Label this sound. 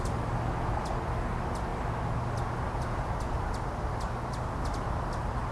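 hummingbird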